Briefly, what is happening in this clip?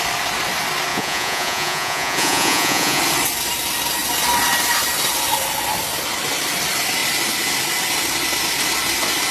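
Wood-Mizer WM4500 band sawmill running, its band blade sawing through a log with a steady hiss.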